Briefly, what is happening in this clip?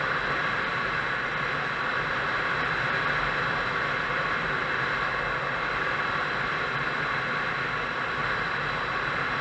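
Motorcycle riding along.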